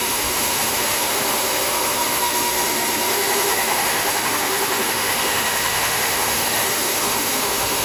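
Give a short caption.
Homemade sawmill's blade sawing lengthwise through a thick plank of red wood: a steady, unbroken run of motor and blade noise with the rasp of the cut.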